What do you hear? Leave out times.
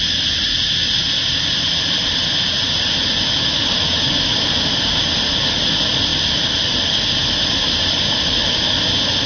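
Steady high-pitched chorus of insects at dusk, with the low wash of small waves breaking on the beach beneath it.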